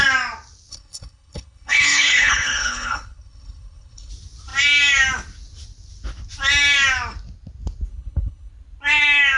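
A very old cat, 22 years old, meowing loudly five times. The calls come roughly two seconds apart, each under about a second long, the second one the longest. It is a greeting call to a person passing by.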